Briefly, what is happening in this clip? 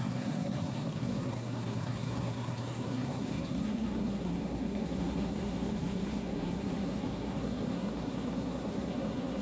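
John Deere 4430's six-cylinder turbo diesel idling, running without its muffler.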